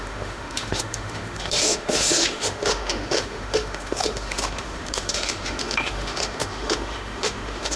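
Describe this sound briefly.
Close-miked chewing of a spicy squid salad with raw vegetables and herbs.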